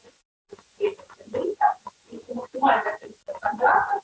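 A faint voice talking, picked up well away from the microphone, starting about a second in.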